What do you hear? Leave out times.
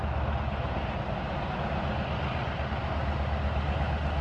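Diesel freight locomotive engines running steadily as a train passes.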